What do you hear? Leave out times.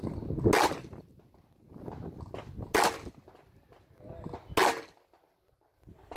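Handgun shots fired one at a time by a competitor working through a practical-shooting stage.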